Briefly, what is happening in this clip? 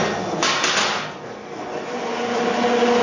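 Beaver 6 metal-cutting band saw running, a steady motor and blade hum as it cuts steel tubing.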